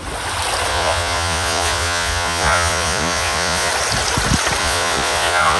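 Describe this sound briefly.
Shallow creek running over a rocky bed, a steady rush of rippling water. Wind buffets the microphone with low thumps.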